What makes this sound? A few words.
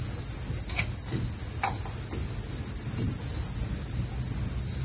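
cricket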